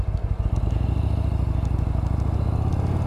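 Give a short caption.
Yamaha Bolt's air-cooled V-twin engine running under way.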